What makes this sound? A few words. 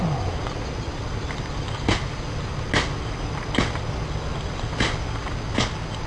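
twigs snapping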